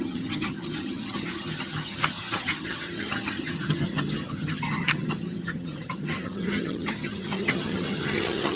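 Close-up chewing and mouth sounds of someone eating a handful of rice and stir-fried water spinach: wet smacks and crunchy clicks, irregular, over a steady low hum.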